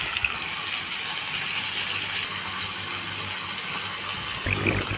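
Pompano frying in oil in a stainless steel pan, sizzling steadily with a few small pops. A low hum comes in near the end.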